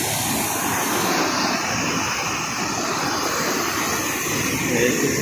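A swollen, muddy river rushing over rocks and past a low concrete causeway: a steady, even rush of water with no pauses.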